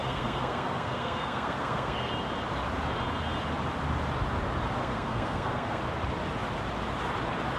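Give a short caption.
Steady outdoor wash of distant road traffic mixed with the spray of a large jet fountain on the lake, with a low rumble underneath.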